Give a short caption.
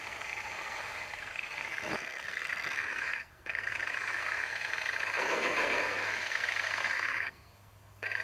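Radio-controlled toy M1A1 Abrams tank driving on asphalt: a steady mechanical whir and rattle from its drive and tracks. There are two short louder bursts and a few brief cut-outs.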